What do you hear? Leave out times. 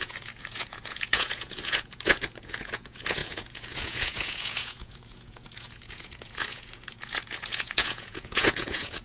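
Foil wrappers of Panini Prizm football card packs crinkling and tearing as the packs are ripped open by hand, in repeated irregular bursts.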